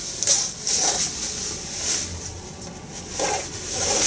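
Rustling and scratching of a very dense polyester Komine JK-017 motorcycle jacket as its back pocket is unfastened by hand, in several short hissy bursts.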